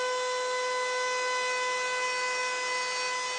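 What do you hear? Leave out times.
Router spindle of a homemade CNC machine running at high speed with a steady high whine, its bit milling a flat pass along a walnut log.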